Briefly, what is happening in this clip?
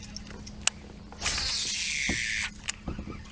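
Fishing tackle being handled on a plastic kayak: scattered clinks and knocks.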